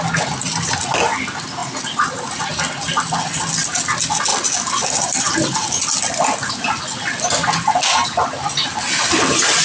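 Kitchen handling sounds: plastic seasoning sachets being snipped open with scissors and emptied into a wok of broth, and a spatula stirring in the wok, with scattered small clicks and two sharper clicks, about a second in and about eight seconds in.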